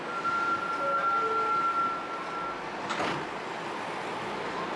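New York City subway train at the station: a steady high-pitched squeal lasting about two and a half seconds over a low background, then a single sharp bang a little after three seconds in.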